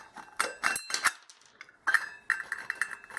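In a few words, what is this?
water pump parts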